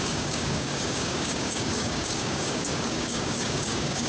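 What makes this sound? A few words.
safety razor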